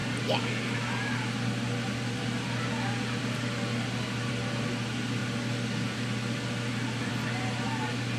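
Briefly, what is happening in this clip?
A steady low hum from something running in the room, like a fan or appliance, unchanging throughout.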